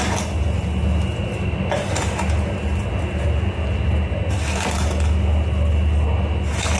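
A steel spoon stirring lemon pieces with sugar, salt and chilli powder in a stainless steel bowl: about four short clinks and scrapes of spoon against the bowl, over a faint steady hum.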